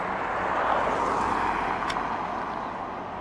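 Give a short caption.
Highway traffic noise: tyres and engines as a semi-trailer truck pulls away along the road.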